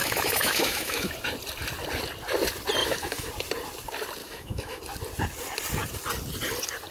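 Wet Belgian Malinois shaking water from its coat, a crackly flapping burst lasting about a second near the start. After it come faint rustles as the dog moves through long grass.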